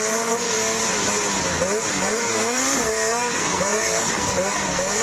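Lynx racing snowmobile's engine heard from on board, revving up and down again and again as the throttle is worked, over a steady hiss of track and wind noise.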